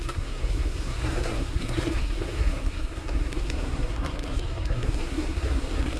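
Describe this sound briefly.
Diamondback Sync'r mountain bike riding down a dirt trail: heavy wind rumble on the microphone over tyre and trail noise, with a steady hum and a few sharp knocks as the bike hits bumps.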